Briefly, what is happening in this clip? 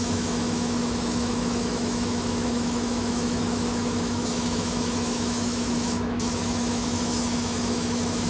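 DeVilbiss spray gun hissing steadily as compressed air atomises solvent basecoat, with a few brief breaks in the hiss. A steady low hum runs underneath.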